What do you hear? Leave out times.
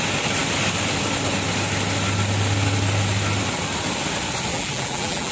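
Machinery running steadily.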